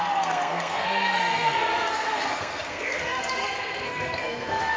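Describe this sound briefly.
Players and spectators calling out and cheering in an echoing gymnasium during a volleyball match, with scattered thumps of the ball being hit.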